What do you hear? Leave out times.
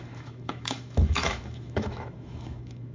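Small objects being handled and set down on a hard surface: scattered knocks and clinks.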